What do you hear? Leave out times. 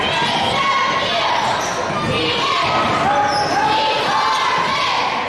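A basketball dribbled on a hardwood gym floor during play, with sharp bounces over steady crowd chatter echoing in a large gymnasium.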